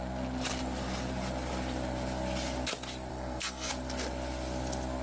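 A 12-volt vibrating motor bolted to a bucket classifier hums steadily. A shovel digs into gravel and clay with several sharp scrapes and knocks, the loudest about two and a half seconds in.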